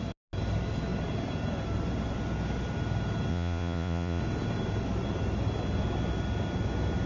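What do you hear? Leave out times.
Helicopter engine and rotor noise heard from inside the cabin.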